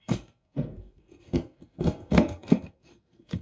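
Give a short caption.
Irregular knocks, taps and scrapes of a wooden canvas stretcher frame being handled and shifted on a table.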